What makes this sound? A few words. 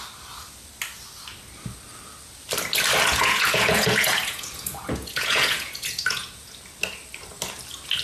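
razor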